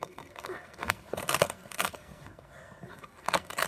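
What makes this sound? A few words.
rustling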